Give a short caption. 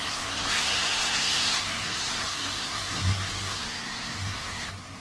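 Chicken-and-vegetable sauce sizzling gently in a nonstick wok over lowered heat.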